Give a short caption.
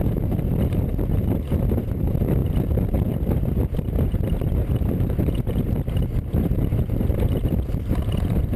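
Steady low wind rush and road rumble on the microphone of a camera mounted on a vehicle moving at road speed, unchanging throughout.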